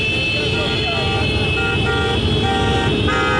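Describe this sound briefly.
Many vehicle horns sounding together and held on.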